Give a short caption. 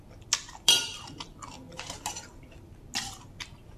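Close-up chewing and mouth sounds of someone eating bamboo-shoot soup with sticky rice, with scattered sharp clicks and taps from the metal spoon and bowl.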